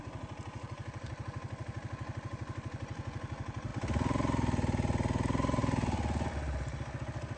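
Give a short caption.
Kawasaki KLR250's single-cylinder four-stroke engine running at low revs with evenly spaced pulses.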